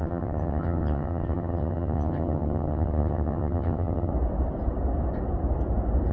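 Outdoor ambience: a steady low rumble and hiss, with scattered short, high bird chirps.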